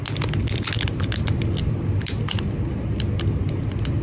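Foil wrapper of a 1992 Donruss baseball card pack crinkling and crackling in the fingers as it is picked at and pulled, a stubborn wrapper that will not tear open easily. Irregular sharp crackles with short quiet gaps between them.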